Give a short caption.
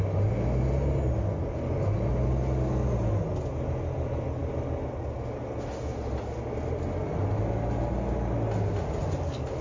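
Cabin sound of a New Flyer D40LF city bus under way: its Cummins ISL diesel and Allison B400 automatic transmission, running without torque-converter lockup.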